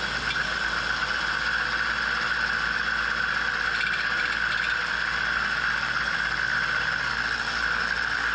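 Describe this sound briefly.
Bench grinder running with a steady hum.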